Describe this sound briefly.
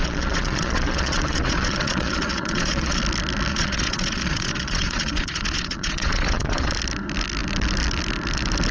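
Wind buffeting the microphone of a rider's camera while moving fast downhill.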